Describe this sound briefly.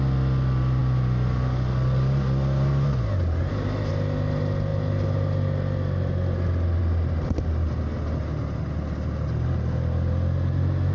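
BMW F800R's parallel-twin engine running under way.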